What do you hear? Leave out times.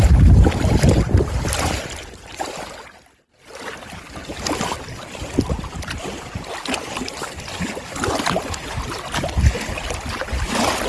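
Wind buffeting the microphone in gusts, with water sloshing and splashing against the rocks at the lake edge as a trout is released by hand.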